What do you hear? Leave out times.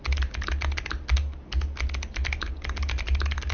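Fast typing on a Keychron Q1 mechanical keyboard with lubed Kailh Box Jade clicky switches on a steel plate. It makes a dense stream of crisp clicks, mixed with the lower thock of the spacebar.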